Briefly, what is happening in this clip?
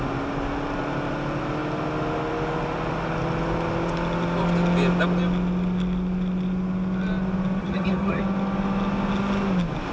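Citroën DS3's 1.6-litre petrol engine heard from inside the cabin under hard acceleration.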